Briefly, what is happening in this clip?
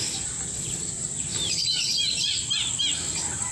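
Steady high-pitched insect drone.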